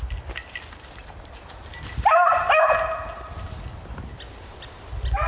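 Beagle baying in the bush: two long, drawn-out barks close together a little over one and a half seconds in and a shorter one near the end, the hound giving tongue as it works a snowshoe hare's track.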